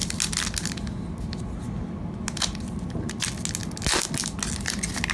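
Foil wrapper of an Upper Deck hockey card pack crinkling and being torn open by hand: scattered sharp crackles, with one loud snap about three and a half seconds in.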